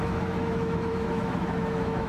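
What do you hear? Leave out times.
Inside a 2000 NovaBus LFS city bus under way: the steady drone of the diesel engine and drivetrain, with a steady whine running over it.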